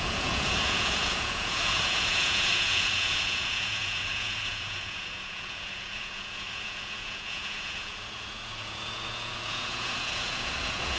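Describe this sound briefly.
Wind rushing past a helmet-mounted camera on a Yamaha MT-09 at road speed, with the bike's inline three-cylinder engine running underneath.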